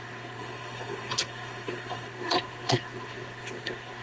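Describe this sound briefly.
Computer keyboard keys clicking one at a time, about five slow, unevenly spaced keystrokes of hunt-and-peck typing, over a faint steady electrical hum.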